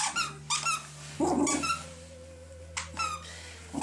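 Squeaky plush Santa toy squeaking repeatedly in quick pairs as a West Highland White Terrier bites and chews it.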